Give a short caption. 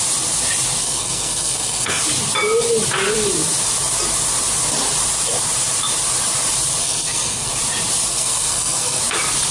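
Metal ladle stirring, scooping and knocking against a glass bowl of liquid jelly, with scattered sharp clinks over a steady hiss.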